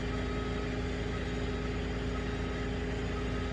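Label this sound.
truck backup alarm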